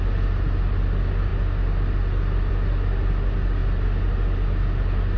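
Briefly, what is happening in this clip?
Steady low hum inside a commuter rail coach standing at a platform.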